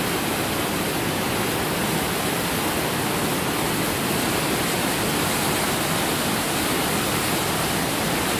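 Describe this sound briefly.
Fast mountain river rushing through whitewater rapids: a steady, loud rush of water.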